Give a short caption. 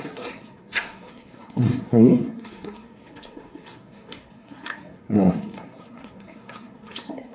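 Wet eating sounds from a birria taco dipped in consommé: juicy smacks, slurps and clicks of biting and chewing close to the microphone, with a few short hummed sounds from the eater.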